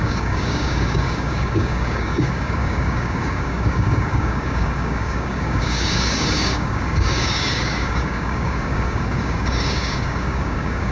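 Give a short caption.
Chip carving knife working in wood: a few light clicks and several short, scratchy slicing strokes over a steady low background hiss.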